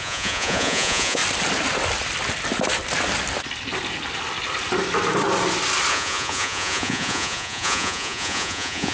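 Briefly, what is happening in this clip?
Hands stirring dry crumb coating in steel trays and pressing it onto raw chicken legs.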